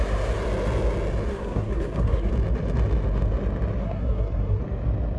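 F-15 Eagle climbing away in afterburner: a loud, steady jet roar with a deep rumble, its pitch falling in the first second as the jet passes, and the high hiss thinning toward the end as it recedes.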